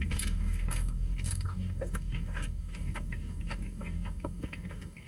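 Close-up chewing of a mouthful of bread, a scatter of soft wet clicks and smacks. A low steady hum sits underneath and fades near the end.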